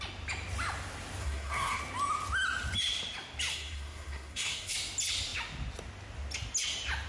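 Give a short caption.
Young macaque monkeys giving short, rising, chirping squeaks again and again, mixed with sharp clicks, over a low steady hum.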